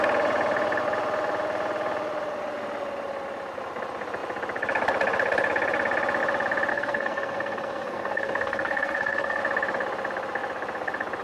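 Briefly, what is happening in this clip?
BMW G650 GS single-cylinder motorcycle engine running under way, its pitch rising and falling as the bike speeds up and slows.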